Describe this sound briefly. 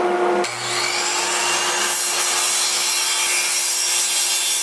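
Sliding compound miter saw running and cutting through aluminum T-track, the blade screeching through the metal over a steady motor whine.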